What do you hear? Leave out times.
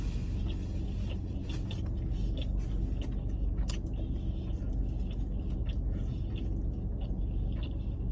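Chewing and biting into a taco, with faint wrapper rustles, over a steady low rumble inside a car cabin.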